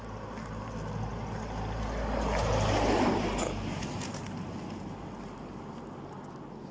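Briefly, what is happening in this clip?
A small pickup truck drives past at close range.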